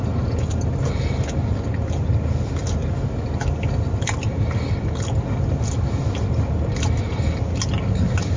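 A person chewing a bite of ricotta cannoli, with faint scattered crisp clicks and crunches from its shell. The shell is crunchy but not as crunchy as usual. A steady low hum runs underneath inside the car.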